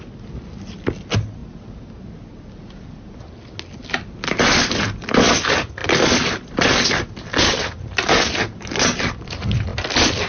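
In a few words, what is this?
slime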